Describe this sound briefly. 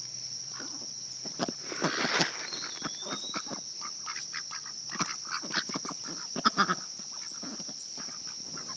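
Pet Pekin, Cayuga and Welsh Harlequin ducks feeding.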